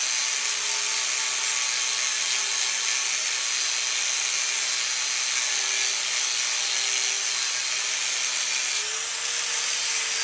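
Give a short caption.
Angle grinder with an abrasive disc grinding a TIG weld on a metal steering column tube, running steadily with a hissing grind.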